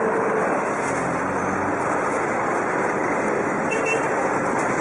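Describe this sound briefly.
Busy city street traffic heard from a moving bicycle.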